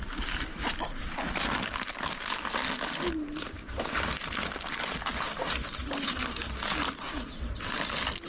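Banana leaves crackling and rustling as they are handled, with many small crinkles and snaps.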